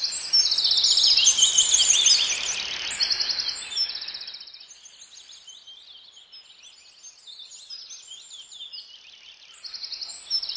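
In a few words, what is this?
birds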